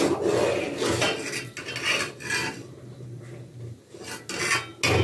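Kitchen items being handled at a shelf and utensil rack: irregular rasping and rubbing, with a few louder scrapes and clatters about four and a half seconds in.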